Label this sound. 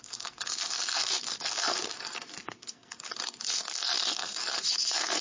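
foil wrapper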